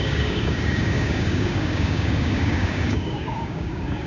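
Wind buffeting the microphone, a loud, rough low rumble that does not let up. Faint short bird chirps come in near the end.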